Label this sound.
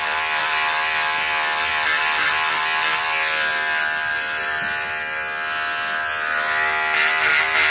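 electric razor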